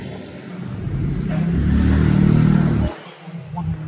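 A vehicle's engine passing close by on a street, swelling to its loudest about two seconds in, then cutting off abruptly a little after three seconds.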